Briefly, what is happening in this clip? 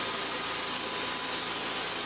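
Homemade band sawmill running on its 22-horsepower V-twin engine, the band blade sawing lengthwise through a hemlock log.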